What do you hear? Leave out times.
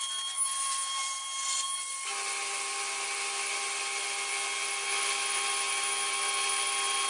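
CNC mill spindle whining steadily as a small end mill cuts a ring out of brass sheet.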